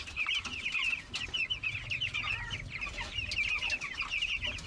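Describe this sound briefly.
A cage of young native chickens calling without pause, a dense chorus of short clucks and peeps. Scattered light knocks and clicks sound among the calls.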